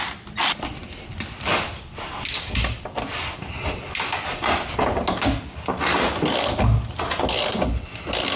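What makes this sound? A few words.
ratchet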